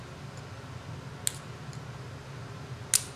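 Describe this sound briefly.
Light clicks of a metal spudger against the phone's frame and display flex-cable connector as the cable is pried loose.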